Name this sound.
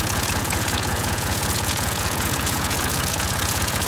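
tractor engine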